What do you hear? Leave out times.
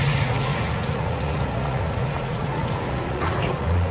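Sa tế chili oil (chopped chili, lemongrass, shallot and garlic in oil) sizzling steadily in a nonstick frying pan as it is stirred with a metal spoon.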